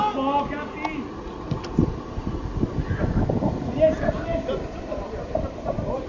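Football players shouting to each other on the pitch: a loud call right at the start, then more shouts a few seconds in, with a few low thuds in between over open-air background noise.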